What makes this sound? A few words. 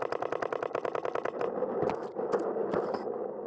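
paintball marker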